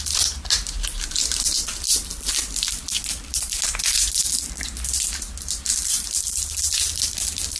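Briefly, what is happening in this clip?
Plastic candy wrapper being torn open and crinkled by hands: a dense run of sharp crackles.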